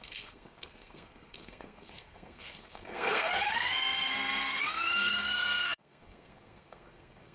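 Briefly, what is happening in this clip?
Electric hand drill with a twist bit boring into a wooden board.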